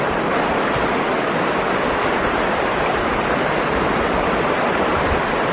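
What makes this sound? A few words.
river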